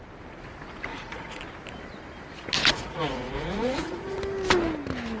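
Two sharp clicks, and between them one drawn-out gliding call from a voice: it dips, rises, then holds in a long arch before falling away.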